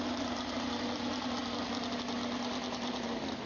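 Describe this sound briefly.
Pro stock 4x4 pulling truck's engine, in an old Chevrolet pickup, running steadily at low revs.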